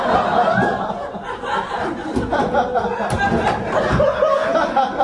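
Audience laughing and chuckling, a steady mass of laughter.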